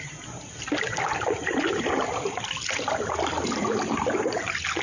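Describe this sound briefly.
Small wooden boat being paddled and shifted about.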